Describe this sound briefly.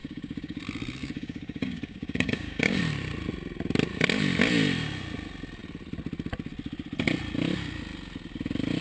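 Yamaha YZ426F single-cylinder four-stroke dirt bike engine ridden hard, its note rising and falling in repeated sweeps as it revs up and shifts gears.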